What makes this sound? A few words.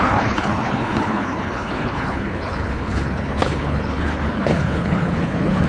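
tennis racket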